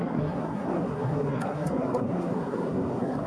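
Loud thunder rumbling after nearby lightning strikes, over steady tropical rain.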